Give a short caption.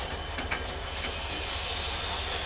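Passenger train rolling slowly over the rails with the wheels squealing in repeated high-pitched bursts over a steady rumble, as the train comes into a station.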